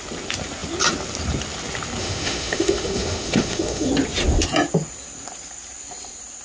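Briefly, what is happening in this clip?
Birds cooing at intervals, with irregular sharp knocks and clatter throughout.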